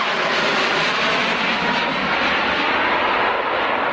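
Jet aircraft engine noise, loud and steady, from a military jet flying past.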